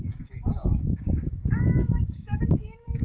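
Indistinct voices of people talking in the background, with low rumbling noise from the handheld microphone.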